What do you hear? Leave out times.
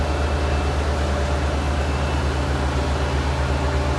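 Heavy diesel road-construction machinery running steadily: a Komatsu motor grader.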